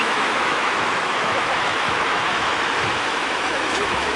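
Steady, even roar of a Boeing 747's four jet engines, heard from a distance as the jumbo jet rolls out on the runway after landing.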